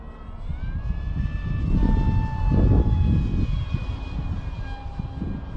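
Small brushless outboard motor (2205, 2300KV) spinning a 3-blade propeller on an RC flying wing in flight, a high whine. The pitch climbs about a second in, then slowly drifts lower.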